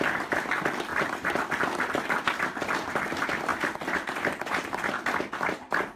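A group of people applauding by hand-clapping, the clapping growing sparser and more separate toward the end.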